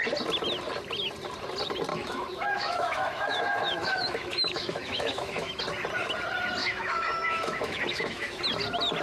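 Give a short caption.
A group of ducklings peeping continually while they dabble at seed feed in a stainless steel bowl of shallow water, with many small clicks and splashes from their bills and paddling.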